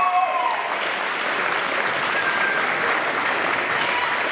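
Audience applauding steadily after a fighter's name is announced. The announcer's drawn-out final call of the name trails off in the first second.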